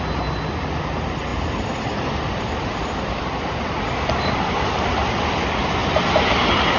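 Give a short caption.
Fire apparatus engines and road noise rumbling for most of the time.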